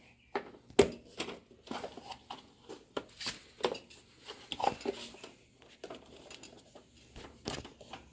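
Plastic clicks and rattles as the air filter housing of a Honda HRX217 mower is handled and the pleated filter is seated, ending with one loud snap near the end as the cover is pressed shut.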